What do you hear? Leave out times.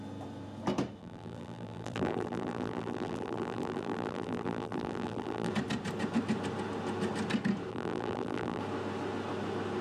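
Metal lathe running.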